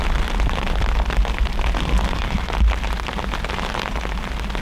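Rain pattering on a tent's fabric: a dense, uneven scatter of small drops ticking.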